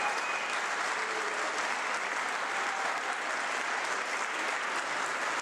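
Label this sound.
applause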